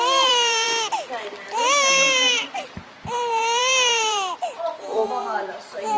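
A baby crying: three high wails of about a second each, rising and falling in pitch, with short breaths between, then quieter fussing near the end.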